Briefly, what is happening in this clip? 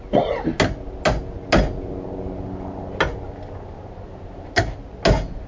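Hand hammer tapping a steel drift pin set in a bench vise: about eight sharp metal knocks at uneven intervals, some leaving a brief ringing tone.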